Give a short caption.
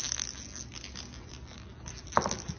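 Scratchy rustling and scraping against a thick woven rug, in bursts.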